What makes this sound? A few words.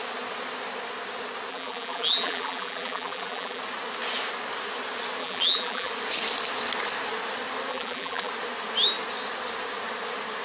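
honey bees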